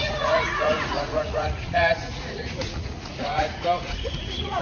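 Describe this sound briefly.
Children's voices chattering and calling out as a group, with running footsteps on pavement.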